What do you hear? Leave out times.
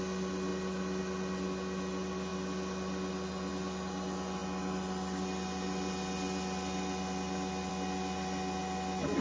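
CNC-converted Harbor Freight X2 mini mill running a face-milling pass with a 25 mm three-flute indexable end mill at about 4600 RPM.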